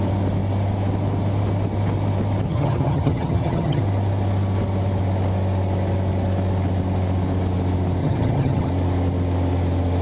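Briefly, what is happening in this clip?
1954 Dodge M37 Power Wagon's flathead inline-six engine running under load as the truck drives along at steady speed, heard from inside the open-sided cab as a loud, steady low hum.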